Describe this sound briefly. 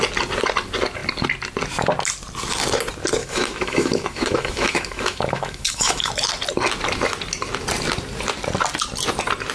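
Chewing and biting of fresh strawberries with whipped cream: wet mouth sounds with many short, irregular clicks and smacks.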